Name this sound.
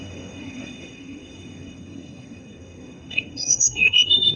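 flycatcher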